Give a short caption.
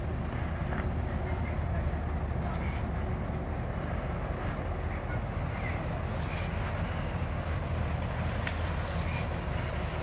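Crickets chirping in an even, rhythmic pulsing trill.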